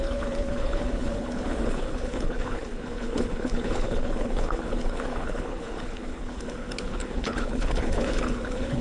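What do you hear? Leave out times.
Mountain bike riding along a dirt trail: wind buffeting the microphone and tyres rumbling, with a steady humming tone that comes and goes and a few sharp rattles from the bike.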